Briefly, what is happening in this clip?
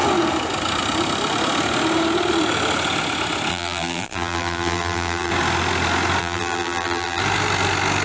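Fiat 640 tractor's four-cylinder diesel engine running under load as it pushes sand with its front blade, its pitch rising and falling again and again.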